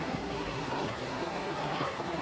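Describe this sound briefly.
A JR 415 series electric multiple unit running at speed, heard from inside the car: a steady running noise of wheels on track, with the clickety-clack of rail joints.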